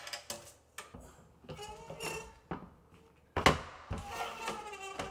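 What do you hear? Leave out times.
Luxury vinyl plank being measured and cut on a guillotine-style vinyl plank cutter: a run of clicks and knocks from the tape measure and plank.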